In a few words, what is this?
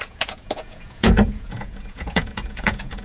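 toothbrush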